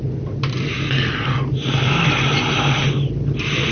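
A man's breathing close to the microphone: hissing breaths in and out, one about every second and a half, over a low steady hum.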